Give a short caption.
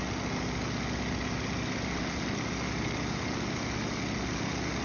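Boeing Stearman biplane's radial engine and propeller running steadily under power as it climbs out after takeoff, with air rushing past the open cockpit.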